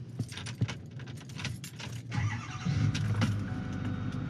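Keys jangling at the ignition, then the 2008 Ford F-250 Super Duty's 6.4-litre Power Stroke V8 turbodiesel starts about two and a half seconds in and settles into a steady rumbling idle, heard from inside the cab.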